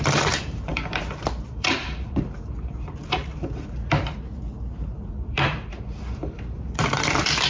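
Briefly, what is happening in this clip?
A deck of tarot cards being shuffled by hand: irregular sharp snaps and taps of the cards.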